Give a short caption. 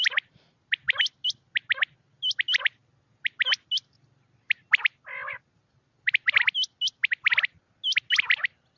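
Common quail calling over and over.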